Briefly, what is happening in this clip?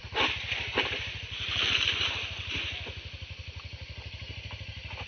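Sharp cracks and leafy rustling as a long-handled pole sickle cuts oil palm fronds high in the crown and they come down.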